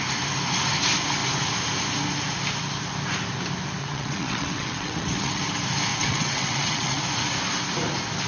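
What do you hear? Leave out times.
Diesel engine of a Carmix self-loading concrete mixer running steadily at a constant speed.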